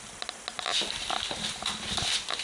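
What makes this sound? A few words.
prairie dog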